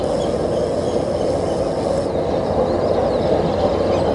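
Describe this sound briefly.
Birds calling and chirping throughout.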